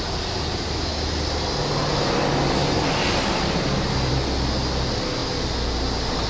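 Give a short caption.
Subaru Exiga 2.0i-S's EJ20 flat-four engine running at idle, its steady low exhaust note heard at the twin tailpipes. The pitch shifts slightly a couple of times.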